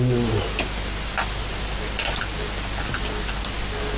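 A few faint, irregular clicks and light knocks of small objects being handled and moved about, over a faint steady low hum.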